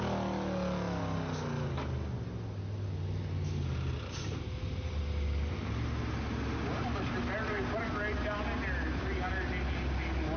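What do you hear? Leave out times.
A 1976 Ford F-350 Super Camper Special pickup's V8 revving under load as it drags a weight-transfer pulling sled over dirt.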